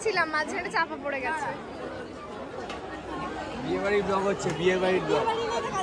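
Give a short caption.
Several people talking over one another in a crowd: close voices with chatter behind them.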